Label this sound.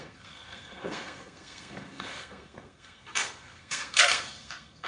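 plastic bag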